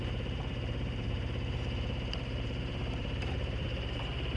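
A sailing boat's engine running steadily while the boat motors along, a low, even pulsing beat.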